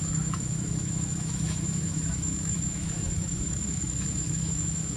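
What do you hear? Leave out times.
Steady high-pitched drone of insects over a low, steady outdoor rumble, with a few faint ticks.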